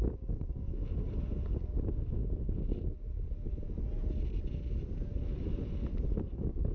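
Wind noise on the camera microphone of a paraglider in flight: a loud, gusting low rumble of airflow.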